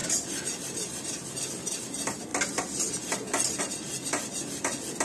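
A spoon stirring and scraping flour halva in a stainless steel pot, with irregular clicks of the spoon against the pot. The flour is roasting in fat before the syrup goes in.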